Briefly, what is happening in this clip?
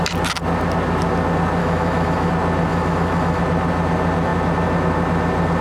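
Chevrolet 305 small-block V8 in a 1988 Silverado pickup, idling steadily shortly after a cold start in freezing weather.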